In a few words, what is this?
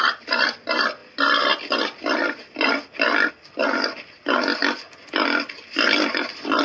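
pig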